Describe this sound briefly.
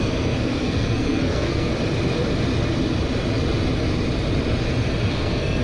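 Steady cockpit noise of a Cessna Citation XLS on approach, with gear and flaps down: an even rush of airflow and engine noise.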